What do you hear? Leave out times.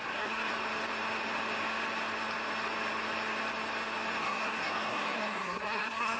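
Electric countertop blender running steadily as it blends artichoke juice.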